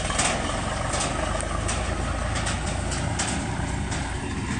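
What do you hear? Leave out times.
Eicher 551 tractor's three-cylinder diesel engine running as it tows a thresher away.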